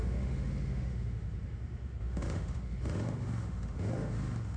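Harley-Davidson Low Rider S V-twin running loudly through TAB Performance mufflers, then blipped three times in quick succession from about halfway through.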